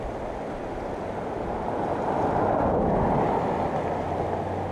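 Steady rushing of a flooded river's fast, high water, swelling louder about three seconds in and then easing off.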